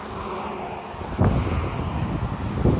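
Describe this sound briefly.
Road traffic passing, with wind buffeting the phone's microphone.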